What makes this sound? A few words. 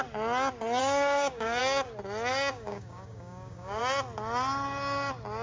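snowmobile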